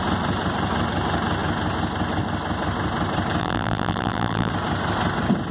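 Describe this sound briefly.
Vintage road roller's engine running at a steady idle.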